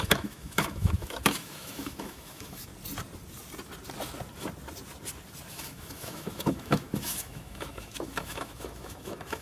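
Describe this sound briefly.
Hands working a new panel air filter into a plastic airbox and shifting its cover aside. Scattered plastic knocks, scrapes and rustles.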